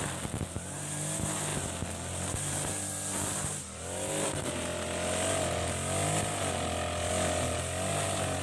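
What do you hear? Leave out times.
Backpack brush cutter with an Ogawa GX35-type four-stroke engine running under throttle while its nylon line cuts tall grass. The engine speed rises and falls.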